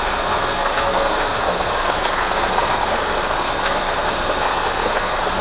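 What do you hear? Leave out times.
Steady rushing of water from a tubewell outlet pipe pouring a thick stream into a concrete tank.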